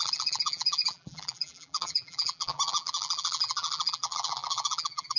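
Fast chirping trills, as from a small bird, at about nine chirps half a second in two long runs with a brief lull between them, cutting off suddenly near the end.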